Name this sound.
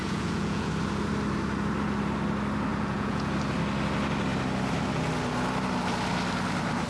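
truck engine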